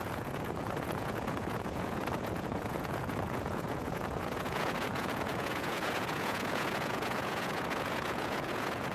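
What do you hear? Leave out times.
High-speed outboard motorboats running flat out, with wind rushing over the microphone: a steady, loud rushing roar.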